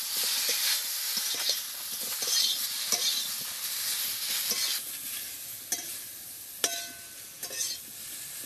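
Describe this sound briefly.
Dried pomfret pieces sizzling in hot mustard oil in a metal wok, with a long metal spatula scraping and tapping the pan as they are turned.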